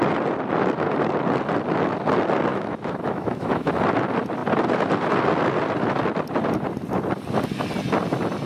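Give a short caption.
A small hatchback's engine revving under load as the car creeps up a steep grassy slope, with the tyres scrabbling in churned turf.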